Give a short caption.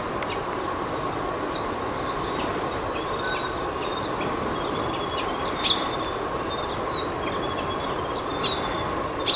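Small birds chirping and calling in bushland over a steady background hiss, with three sharper, louder chirps.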